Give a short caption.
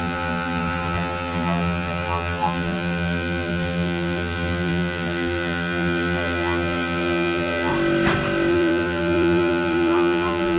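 Clarke Shhhh air compressor running: a steady motor-and-pump hum with a slightly pulsing tone, with a few faint clicks.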